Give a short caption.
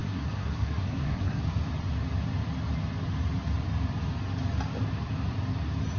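Steady low rumble of kitchen background noise, with a few sharp clinks of stainless-steel bowls and utensils being handled.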